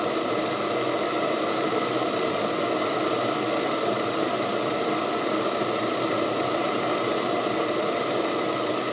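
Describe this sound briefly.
Stuart Turner twin launch model steam engine, a small vertical two-cylinder engine, running steadily on live steam: a continuous hiss of steam with the engine's mechanical running.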